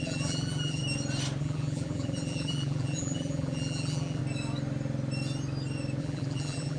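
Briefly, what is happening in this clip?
Outdoor ambience at a cricket ground: a steady low hum, with frequent short high chirps and faint distant voices over it.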